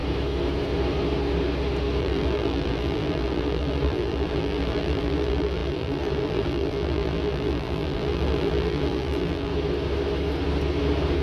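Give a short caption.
Scania N230UD OmniCity bus heard from inside the saloon while under way: the five-cylinder diesel engine drones steadily over road and body noise.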